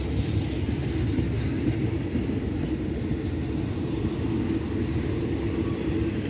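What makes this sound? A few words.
train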